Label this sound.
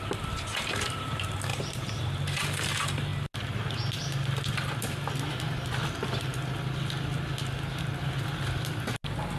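fire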